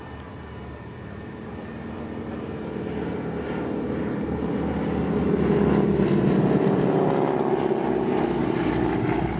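Two North American AT-6 Harvards flying past in formation, their Pratt & Whitney R-1340 nine-cylinder radial engines and two-bladed propellers growing steadily louder to a peak as the pair passes overhead about six seconds in. The note then eases a little and drops in pitch as they move away.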